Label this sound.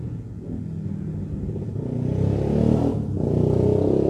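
vehicle engine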